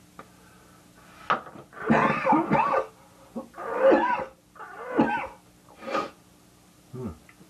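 A man coughing and clearing his throat in a run of separate bursts, the longest and loudest about one and a half seconds in, then shorter ones spaced about a second apart.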